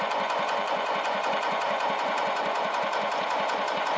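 Yamaha G2 golf cart's single-cylinder four-stroke engine being cranked over by its starter, in an even, fast pulsing rhythm without catching, while fuel is drawn back up to a carburetor that had run dry.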